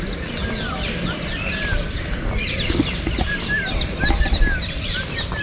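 Many small birds chirping together: a dense run of rapid, short, high falling chirps, with occasional short whistled calls lower down, over a steady low rumble. There is a low bump about three quarters of the way in.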